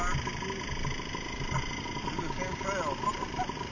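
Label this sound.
voices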